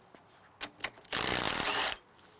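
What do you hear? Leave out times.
Makita cordless impact driver with a 9/16-inch socket, backing out the bolts that hold a door block.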